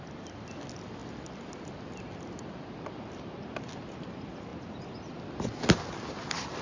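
Steady wind noise on the microphone, with a few light clicks and a sharp knock about five and a half seconds in as a baitcasting rod and reel are handled.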